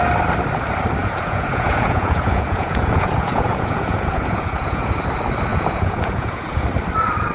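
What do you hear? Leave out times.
SYL-08 V3 electric mountainboard under way: steady rumble of its wheels on the ground with wind on the microphone and a faint whine from the electric motors.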